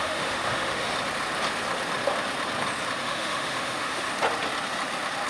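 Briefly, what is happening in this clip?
Cat TH407 telehandler working as it tips chopped maize from its bucket into a lorry's trailer, machine noise throughout.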